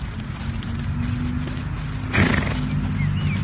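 A horse trotting on arena sand, its hoofbeats going steadily. About two seconds in comes one loud, short snort from the horse.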